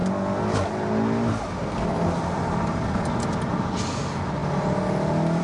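Stage 3 big-turbo MK7 Volkswagen Golf R's 2.0-litre turbocharged four-cylinder accelerating through the gears with turbo and induction noise, heard from inside the cabin. The revs climb, drop at a gear change about one and a half seconds in, then climb again.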